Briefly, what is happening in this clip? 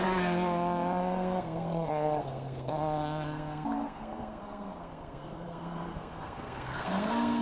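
Rally cars going by one after another on a gravel stage at full throttle, each engine revving high and dropping in pitch at gear changes and lifts. The passes come in three loud spells, with quieter engine sound from further off between them.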